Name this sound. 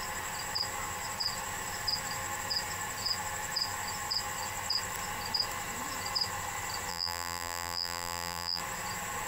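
cricket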